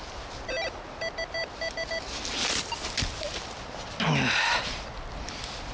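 Rutus Alter 71 metal detector beeping on a buried target as the coil is swept over it: one short tone about half a second in, then a quick run of about seven beeps at the same pitch. Two noisy scraping rustles follow, the louder one near the end.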